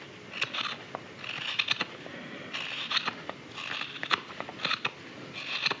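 Hook knife (spoon knife) slicing shavings from green sycamore while hollowing a carved belt cup. About six short slicing strokes, roughly one a second, each a crisp shaving sound with a click.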